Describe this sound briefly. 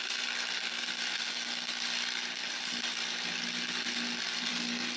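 Electric arc welding on steel exhaust pipe: a steady, unbroken sizzling arc noise with a low hum underneath.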